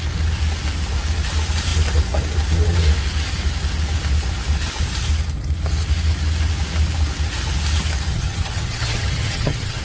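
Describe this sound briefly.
Lamb shoulder chops and bacon-wrapped perogies sizzling on a charcoal grill: a steady crackle with small pops, over a steady low hum.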